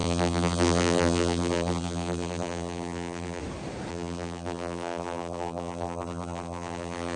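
Small sea waves breaking and washing up a shingle beach, swelling about half a second in and then settling into a steady wash.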